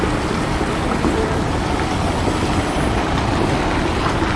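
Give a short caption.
Small battery-electric city bus driving across wet cobblestones and passing close, its tyres on the wet stones under a steady low hum from the bus. The sound grows gradually louder as it approaches.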